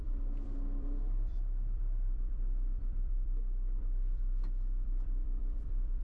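Diesel engine of a CAT wheeled excavator running steadily, heard inside the cab as the machine is driven and steered. There is a deep steady rumble, a brief rising whine about half a second in, and a few short clicks near the end.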